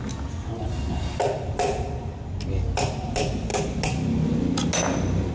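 Sharp metallic knocks from tools striking engine parts during an engine teardown: about eight taps at uneven intervals, bunched in the second half, over a steady low hum.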